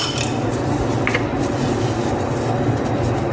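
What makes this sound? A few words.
dishes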